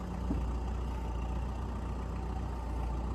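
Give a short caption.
Kubota MX5100 tractor's turbocharged diesel engine running, first at idle.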